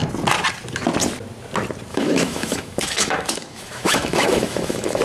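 Handling noise as a fabric bag is set down on a table and rummaged through: irregular knocks and clicks with rustling in between.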